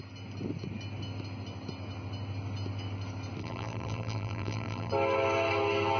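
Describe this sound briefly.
An approaching CSX diesel freight locomotive: a low steady rumble grows slowly louder.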